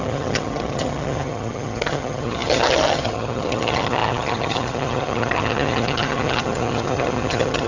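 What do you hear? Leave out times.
Bubble-tea drink-making at a café counter over a steady machine hum: thick drink poured into a plastic cup, with scattered knocks and clatter of cups, shaker and ice.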